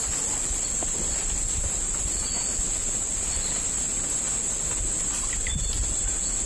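Steady high-pitched insect drone, with a few faint low knocks, the loudest about five and a half seconds in.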